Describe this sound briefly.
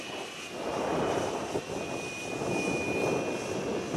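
Align T-Rex 760 RC helicopter's electric motor and rotors whining steadily. The whine climbs a little.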